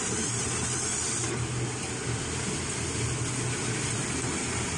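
Steady low background hum, with a single light click about one and a half seconds in as the rice cooker's metal top plate is worked loose by hand.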